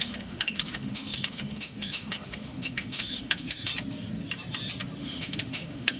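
Irregular metallic clinks and clicks of a spanner working a nut on a Bedford truck's front steering knuckle, several a second, over a steady low hum.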